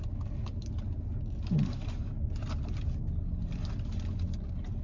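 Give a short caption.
Steady low rumble of a car idling, heard from inside the cabin, with faint chewing and rustling of a sandwich wrapper as a fried chicken sandwich is eaten.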